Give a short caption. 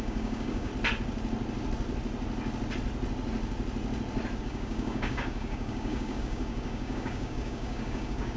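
Commercial coin-operated tumble dryers running: a steady low rumble and hum with an even drone.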